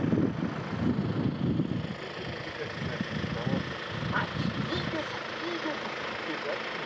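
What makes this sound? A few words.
speech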